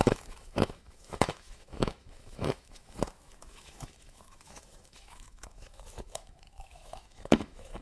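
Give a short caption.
Humidifier-grown freezer frost being bitten and chewed close to the microphone: irregular crisp crunches and crackles, with a few louder clusters of bites.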